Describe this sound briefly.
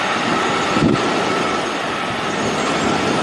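JR Jōban Line electric commuter train running away along curved track, a steady rumble of wheels on rails with a faint steady whine.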